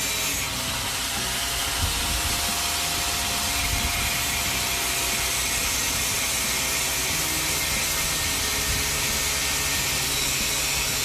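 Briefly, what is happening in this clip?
Angle grinder running steadily with its disc on a metal gate post, a constant high whine over harsh metal grinding noise. The whine dips briefly a few times as the disc is pressed into the metal.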